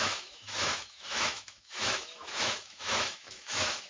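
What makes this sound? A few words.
scraping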